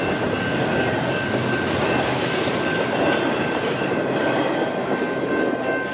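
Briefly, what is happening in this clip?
Intermodal freight train of double-stack container and trailer well cars rolling past, with a steady rumble and clatter of steel wheels on the rail joints.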